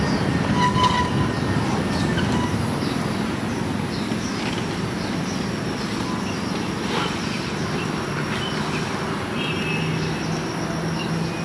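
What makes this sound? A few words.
car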